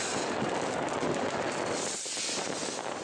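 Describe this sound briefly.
Many New Year's fireworks and firecrackers going off at once, a dense, continuous crackle of bangs.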